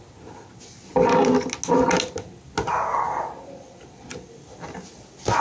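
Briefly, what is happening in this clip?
Plastic Lego bricks being handled and pressed together.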